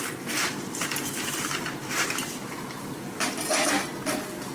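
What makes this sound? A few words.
plastic bag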